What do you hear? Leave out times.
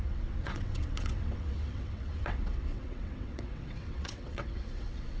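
Small plastic building-block pieces clicking and tapping against each other and the wooden surface as they are handled: about six sharp, separate clicks, over a steady low rumble.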